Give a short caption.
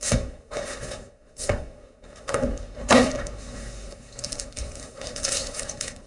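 Upper Deck Goodwin Champions foil card-pack wrappers being torn open and crinkled, with the cards inside shuffled and tapped between the hands. Irregular crackling and sharp clicks come in clusters.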